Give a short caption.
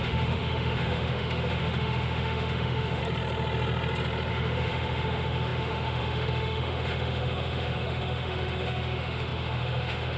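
VST 929 compact tractor's diesel engine running steadily under load while pulling a seed drill, slowly fading as it moves away.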